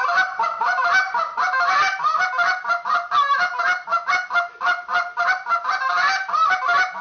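Hand-blown short-reed goose call played in a rapid, continuous run of triple clucks, each note breaking sharply from a low tone to a high one, several notes a second.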